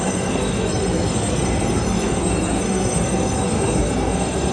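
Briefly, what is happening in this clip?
Jet airliner's turbines running steadily: a dense, unbroken roar with several steady high whining tones above it.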